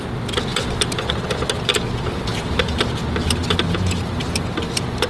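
Socket wrench on an extension working a starter bolt loose: irregular light metallic clicks, a few a second.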